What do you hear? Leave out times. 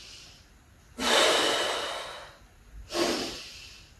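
A woman's slow, deep breathing during a breathing exercise.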